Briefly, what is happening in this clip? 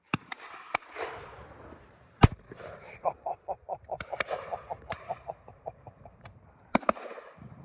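Shotguns firing at driven game birds: single shots near and far across the line of guns.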